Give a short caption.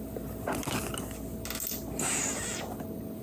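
Small plastic kit parts clicking and clattering against a hard countertop and the wooden crane arm as they are handled.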